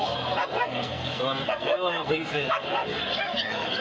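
A dog yipping and whimpering in a run of short, high cries, over people's voices.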